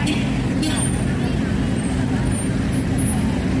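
A steady low mechanical hum, with two brief sharper sounds in the first second and faint voices in the background.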